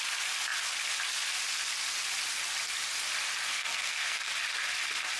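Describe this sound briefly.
Sliced onions hitting hot mustard oil in a wok.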